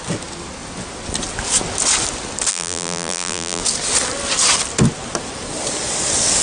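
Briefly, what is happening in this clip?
Honeybees buzzing as they fly around the hives on their last autumn cleansing flight.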